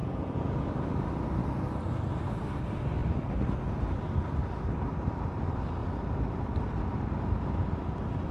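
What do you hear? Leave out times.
A Royal Enfield Himalayan's single-cylinder engine running steadily at road speed under wind rush on the microphone.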